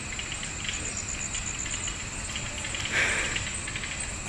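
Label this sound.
insects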